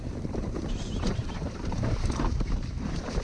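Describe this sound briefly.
Devinci Spartan mountain bike riding fast down a dirt singletrack: wind rushing over the camera microphone, with tyre rumble and many small rattles and knocks from the bike over bumps.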